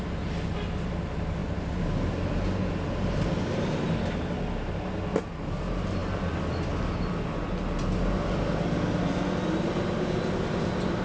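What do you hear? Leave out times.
Cummins ISM inline-six diesel of a Neoplan AN440 transit bus, heard from inside the cabin: a steady, bassy drone while the bus drives.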